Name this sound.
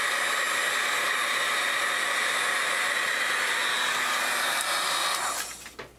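heat gun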